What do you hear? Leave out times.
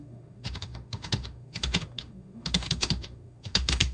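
Typing on a computer keyboard: uneven runs of keystroke clicks with short pauses between them.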